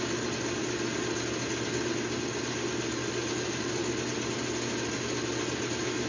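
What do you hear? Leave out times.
Metal lathe running steadily, its spindle and drive giving an even hum, while a boring pass is taken in a pulley's mounting hub.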